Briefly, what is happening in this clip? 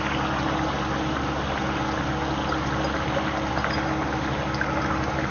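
Chicken and tomato broth for pulao boiling in a kadai: a steady bubbling hiss, with a steady low hum underneath.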